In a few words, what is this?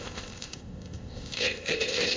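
running water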